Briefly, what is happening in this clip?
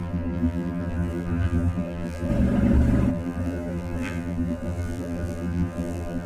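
A wooden spatula stirring and scraping pork in a frying pan, heard as faint irregular scrapes over a steady low hum.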